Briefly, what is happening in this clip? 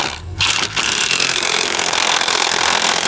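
Makita cordless impact driver driving a Tapcon masonry screw into brick. It gives a few short trigger bursts.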